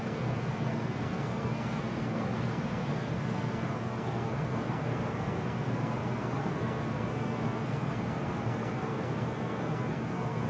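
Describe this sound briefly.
Diesel engines of fire trucks running steadily at the fire ground, a constant low drone with an even hum and no pauses.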